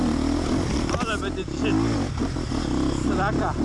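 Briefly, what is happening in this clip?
Enduro motorcycle engine running under changing throttle on a rocky forest trail, with short knocks from the bike over rocks and roots.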